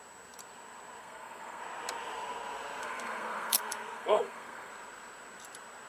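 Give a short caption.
Small metal clicks of pliers and a tool at a garden tractor's starter solenoid and battery terminals.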